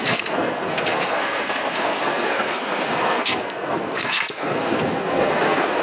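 Electric mountain bike rolling fast down a dirt trail: wind rushing over the microphone and tyres on the dirt, with several sharp clacks and rattles from the bike over bumps, a cluster of them about four seconds in.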